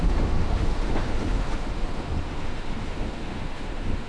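Steady low rumble inside the cab of a moving vehicle: engine and tyre noise from driving on a rain-wet road.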